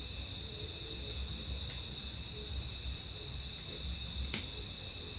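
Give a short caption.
Cricket chirping steadily in a regular, pulsing rhythm.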